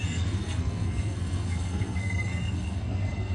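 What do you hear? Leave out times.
Double-stack container train rolling past close by on the grade: a steady low rumble of steel wheels on rail with high wheel-flange squeals held at several steady pitches.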